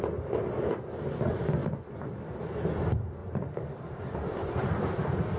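Distant fireworks going off, a run of irregular booms and sharp pops over a continuous low rumble.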